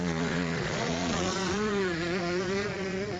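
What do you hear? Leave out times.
Several 125 cc two-stroke motocross bikes racing past at full throttle, their engines revving up and down over and over as the riders shift and take jumps. Loud, with a few short drops in engine note between passes.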